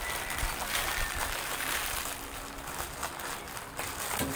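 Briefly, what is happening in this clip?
Plastic courier mailer bag crinkling and tearing as it is pulled open by hand: irregular crackles and rustles, with a couple of dull knocks.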